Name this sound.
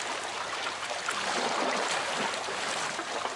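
waves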